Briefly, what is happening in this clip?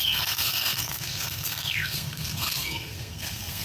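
Rustling and crackling of leaves and undergrowth as the goat and the man move about, with a few brief bird chirps.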